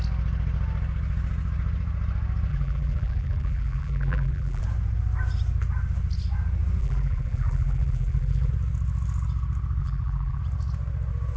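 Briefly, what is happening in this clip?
Steady low rumble of wind buffeting a small action camera's microphone outdoors.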